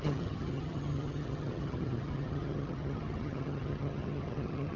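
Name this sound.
subway train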